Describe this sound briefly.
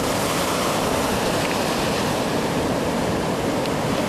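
Ocean surf breaking and washing onto a sandy beach, a steady rush with no let-up.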